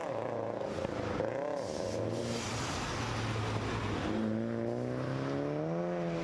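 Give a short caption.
Car engines revving as several cars pull away one after another, their pitch climbing and dropping repeatedly as they accelerate and change gear, over steady road and crowd noise.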